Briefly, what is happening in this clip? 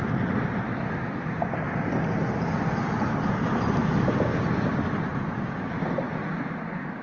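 Loud road traffic.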